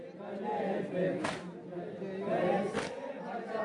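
Crowd of men chanting a nauha, a Shia mourning lament, in unison. About every second and a half comes a sharp collective slap of hands striking chests (matam) in time with the chant.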